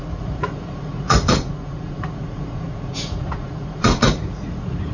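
A table knife tapping on the rim of a stainless steel saucepan, knocking butter off into boiled potatoes: two quick metallic taps about a second in, a short scrape, then two more taps near the end.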